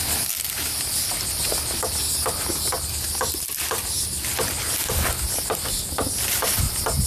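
Insects buzzing steadily in a high, pulsing drone, over a run of short sharp crackles and snaps of twigs as a tree branch is pulled down by hand, growing busier in the second half.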